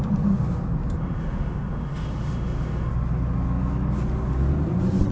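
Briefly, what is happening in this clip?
Dodge Charger Hellcat's supercharged V8 and tyre noise heard from inside the cabin while cruising on the highway.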